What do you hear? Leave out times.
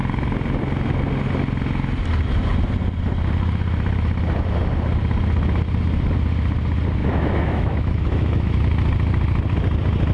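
Harley-Davidson V-twin engine running as the motorcycle is ridden along a road, its low engine note rising and falling with the throttle.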